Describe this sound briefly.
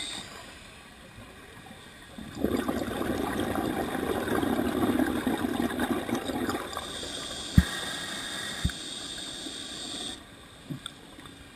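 Scuba diver breathing through a regulator underwater: a hissing inhale.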